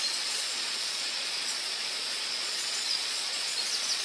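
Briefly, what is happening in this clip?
Waterfall rushing with a steady hiss.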